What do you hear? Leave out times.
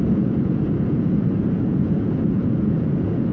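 Cabin noise of an Airbus A321-200 climbing after take-off, heard from a window seat behind the wing: the engines and rushing air make a steady low rumble with a faint constant hum on top.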